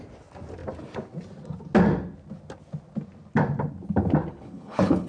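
Knocks and clunks of a Concept2 Model D rowing machine's front section (fan-flywheel housing with its legs and handle) being turned over and set upright on a hard floor. One loud clunk with a short ring about one and a half seconds in, then several more close together near the end.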